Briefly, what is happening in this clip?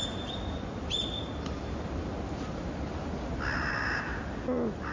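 Crows cawing, four harsh caws in two pairs.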